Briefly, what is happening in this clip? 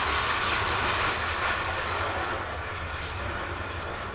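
Mine-train roller coaster running along its track, heard from a seat in the moving train.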